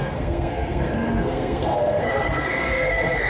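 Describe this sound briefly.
Shopping-mall ambience.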